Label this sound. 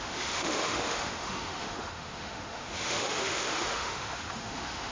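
lake waves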